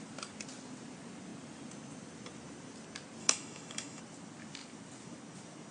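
Sharp handling clicks and knocks as the cork-and-wick top of a homemade tiki torch is handled and set down on the floor and a plastic bottle of torch fuel is picked up and opened. There is a loud click right at the start, a louder one about three seconds in, and a few fainter ticks in between and after, over a steady low hum.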